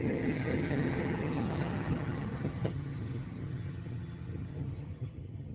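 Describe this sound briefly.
MÁV class 117 (Bzmot) diesel railcar running past and pulling away: a steady low diesel drone with wheels rumbling on the rails.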